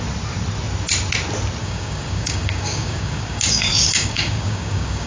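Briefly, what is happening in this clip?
About nine sharp, irregular clicks from a computer's controls as presentation slides are paged on a laptop, over a faint low hum.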